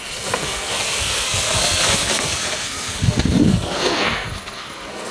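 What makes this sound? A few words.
skis on snow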